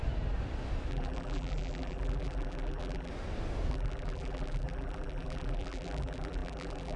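Ocean surf breaking, a steady rushing noise, with wind buffeting the microphone.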